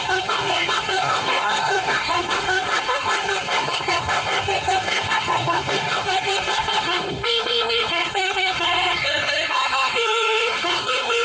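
Tour bus telolet horn playing a tune: a quick run of short stepped notes, then a brief falling glide past the middle, and slower, longer held notes after it.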